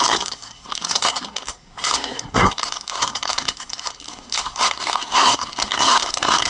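Foil trading-card pack wrapper being crinkled and torn open by hand: irregular crackling and tearing, with one sharper, louder crackle about two and a half seconds in.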